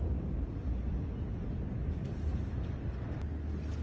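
Steady low rumbling noise with no sharp bang. About three and a half seconds in it changes abruptly to a steadier low drone.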